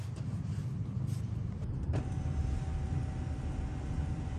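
Street sound with a few light knocks and rustles at first, then about two seconds in an abrupt change to road noise inside a moving SUV's cabin: a steady low rumble with a faint steady whine.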